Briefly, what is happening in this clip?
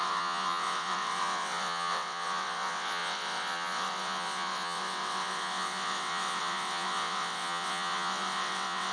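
Salter Nutri Pro personal blender running at a steady speed throughout, its motor hum under an even whir as it blends frozen berries, banana, oats and almond milk into a smooth smoothie.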